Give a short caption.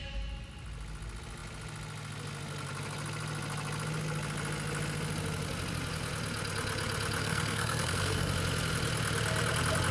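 An old farm loader's engine running at idle, growing gradually louder.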